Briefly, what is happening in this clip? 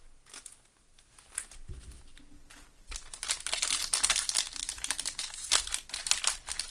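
Trading cards set down on a table with a couple of soft knocks.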